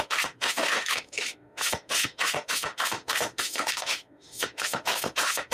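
Tarot cards being shuffled by hand: a fast, uneven run of crisp card slaps and flicks, several a second, broken by two brief pauses.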